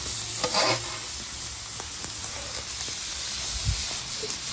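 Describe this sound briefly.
Raw steaks searing on a hot flat-top griddle: a steady frying sizzle, with a steel steak weight set down on them.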